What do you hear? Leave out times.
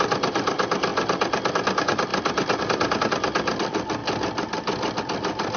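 Brother PE-770 embroidery machine stitching through felt and stabilizer, a rapid even needle rattle.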